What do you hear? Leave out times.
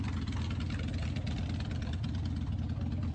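Motorcycle engine running loud and steady with a rapid, even pulse, just after being fired up.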